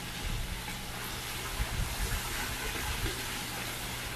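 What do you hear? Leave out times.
Steady trickle of a small tiered patio water fountain over a low steady hum.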